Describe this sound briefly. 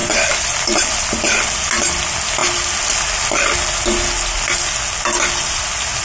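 Chopped onions and whole spices frying in oil in a stainless steel kadhai, with a steady sizzle.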